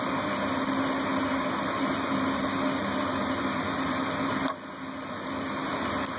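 Singer 221 Featherweight sewing machine running, motor humming steadily while it stitches free-motion with the darning foot. About two-thirds of the way in it stops with a sharp click and goes quieter. Near the end a small click comes and the running sound picks up again.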